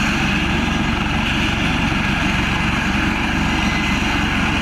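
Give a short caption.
Eurocopter AS365 Dauphin helicopter running on the ground with its rotor turning: a loud, steady turbine whine over rotor noise.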